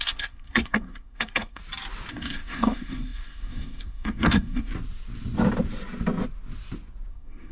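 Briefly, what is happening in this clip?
Hard plastic clicking, knocking and scraping as a 3D-printed phone mount is fitted and adjusted on a truck dashboard.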